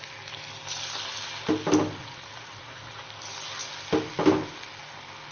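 Wheat-flour bonda batter deep-frying in hot oil in an iron kadai: a steady, bubbling sizzle that gets briefly louder a couple of times as fresh lumps of batter are dropped in by hand.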